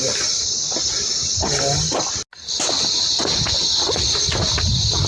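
Steady high-pitched chorus of insects in the hillside vegetation, with irregular footsteps on a dirt path. The sound cuts out completely for a moment about two and a half seconds in.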